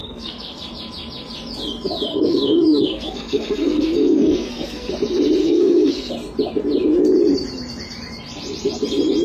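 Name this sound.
pigeon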